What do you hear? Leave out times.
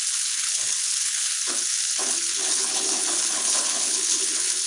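Onion-tomato masala sizzling steadily as it fries in ghee in a pan on a gas stove.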